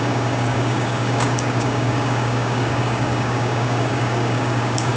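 Steady fan-like hum and hiss of a running machine, with a low hum under it, and a few faint ticks, the sharpest about five seconds in.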